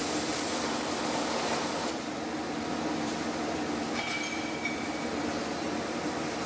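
TIG welding arc on a 2-inch steel pipe: a steady hiss with a low hum underneath. The highest part of the hiss eases off about two seconds in.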